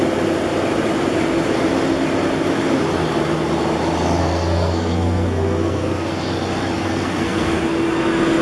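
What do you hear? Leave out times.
Fire tanker trucks running, with a steady hum throughout, while water gushes out of a tanker's dump chute into a portable drop tank with a heavy rushing noise.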